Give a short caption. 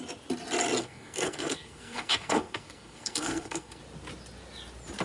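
Cedar beehive parts being handled: irregular light wooden knocks and brief scrapes as the hive stand is set down on paving and the mesh floor is pulled out from a stack of hive boxes.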